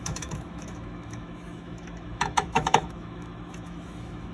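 A few faint ticks, then a quick run of about five sharp clicks about two and a half seconds in: a screwdriver working the screws of a CPU tower cooler's metal mounting bracket as they are tightened down.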